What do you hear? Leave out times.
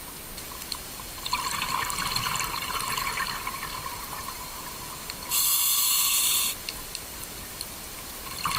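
A scuba diver's regulator breathing cycle underwater.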